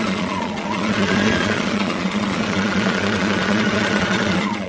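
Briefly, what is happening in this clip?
Brother domestic sewing machine stitching an understitch in three runs.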